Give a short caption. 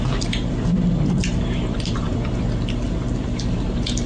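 A person eating by hand: scattered soft clicks and wet mouth smacks of chewing, with fingers working sticky rice and picking food from a plate, over a steady low hum.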